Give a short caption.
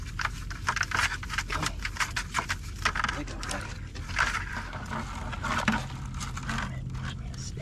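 A blue crab being shaken out of a crab net's mesh into a bucket: irregular rustling and clicking of net and shell against the bucket, over a steady low rumble.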